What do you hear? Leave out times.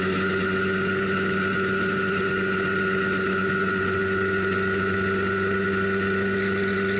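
Simson Schwalbe KR51/2 scooter's 50 cc single-cylinder two-stroke engine running at a steady pitch while cruising, heard close up from a camera mounted on the scooter.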